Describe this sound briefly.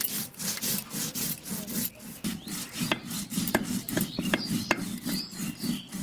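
Stone roller worked back and forth on a flat stone grinding slab (sil-batta), crushing dried red chillies and cumin seeds. It makes a gritty stone-on-stone scraping in quick repeated strokes.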